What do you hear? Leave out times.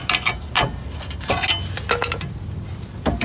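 Irregular metallic clinks and taps of hand tools against a rusty rear disc-brake caliper, a few with a brief ring, as the stuck caliper is worked loose.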